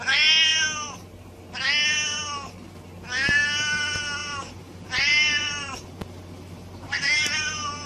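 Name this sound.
cat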